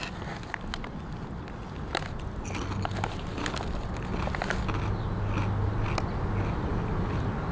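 Barbecue honey truffle chips being bitten and chewed: scattered sharp crunches and crackles, over a low rumble that grows louder toward the end.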